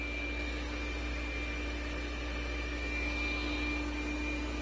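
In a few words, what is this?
robot vacuum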